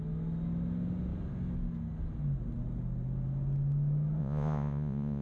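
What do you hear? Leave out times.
2000 Ford Mustang GT's 4.6-litre V8 with Flowmaster 40 Series mufflers, heard from inside the cabin on the road: the engine note climbs in pitch several times as the car accelerates and drops back at each upshift.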